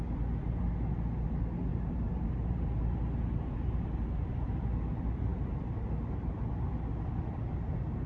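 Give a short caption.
A car being driven: a steady low rumble of engine and tyre noise.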